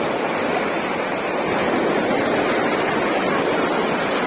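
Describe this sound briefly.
Black Sea waves breaking on the shore.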